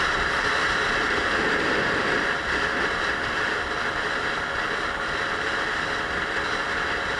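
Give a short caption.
Suzuki Let's 4 50cc scooter riding.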